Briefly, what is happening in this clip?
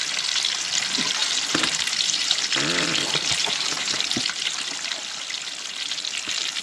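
Eggs and sliced sausage frying in a pan: a steady sizzle with scattered crackles and pops.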